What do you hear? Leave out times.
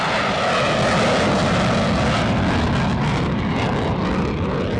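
Lockheed Martin F-35A Lightning II's Pratt & Whitney F135 turbofan in full afterburner on takeoff and climb-out: loud, continuous jet noise.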